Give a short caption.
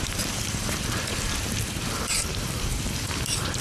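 Butter sizzling in a small metal pan over a wood campfire, a steady frying hiss.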